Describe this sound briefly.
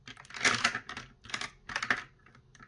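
Plastic makeup compacts and cases being handled and set down: a quick, irregular run of sharp clicks and light clatter.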